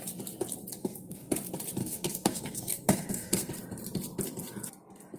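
Hands patting and pressing a ball of wet sabudana (sago) dough flat on a plastic sheet over a wooden board: irregular soft pats and plastic rustles, thinning out about four and a half seconds in.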